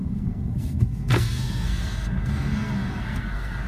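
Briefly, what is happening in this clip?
Low steady rumble of a car idling at a traffic light, heard from inside the cabin.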